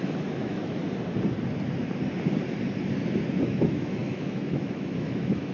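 Storm surf breaking on the shore in a steady rush of noise, with wind buffeting the microphone.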